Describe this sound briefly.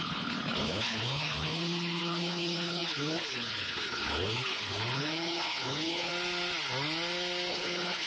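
Husqvarna 395XP two-stroke chainsaw running at high revs and cutting through a sengon log.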